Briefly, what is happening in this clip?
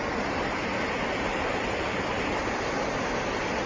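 Steady rush of a glacial mountain river, the Kedar Ganga, running through the valley below.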